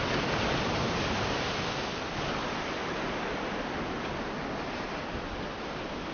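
Ocean surf washing in at high tide, a steady rushing noise, with wind blowing on the microphone.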